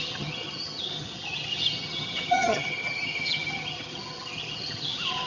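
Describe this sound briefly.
Outdoor ambience full of short chirping and whistled animal calls scattered throughout.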